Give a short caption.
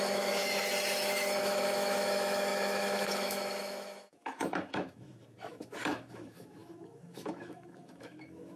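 A band saw cuts a pine board.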